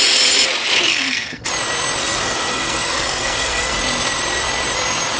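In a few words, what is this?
chop saw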